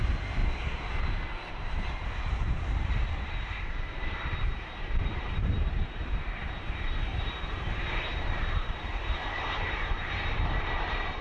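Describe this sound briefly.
Airbus A330-300 airliner's General Electric CF6 turbofan engines running at low taxi power as the jet rolls slowly past after landing. A steady high whine sits over a dense, rumbling jet noise.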